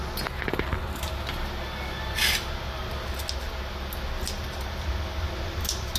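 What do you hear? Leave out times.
Kitchen scissors snipping through raw shrimp shells as the heads, antennae and legs are trimmed off: a string of sharp snips at irregular intervals. A low steady hum sits underneath.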